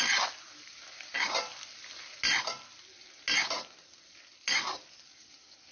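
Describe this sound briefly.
Steel ladle stirring frothing butter and mustard oil in an iron kadhai.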